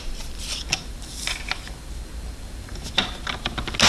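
Paper trimmer in use: soft handling of card on the trimmer and a click, then a short, loud cut about four seconds in as the sliding blade is run along the rail to trim the card's edge.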